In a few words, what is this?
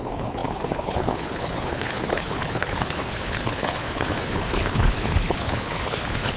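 rain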